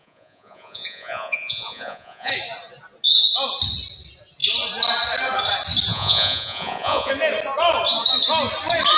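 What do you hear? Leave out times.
Basketball bouncing on a hardwood gym floor amid shouting players and coaches, echoing in the gym.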